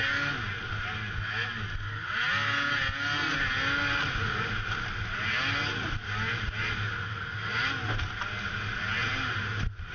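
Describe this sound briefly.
Snowmobile engine at racing speed, its revs rising and falling again and again as the throttle is worked over the snowcross track, with a few brief cut-outs.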